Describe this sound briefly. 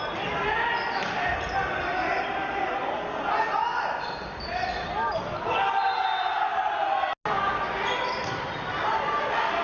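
A volleyball being served and struck during a rally.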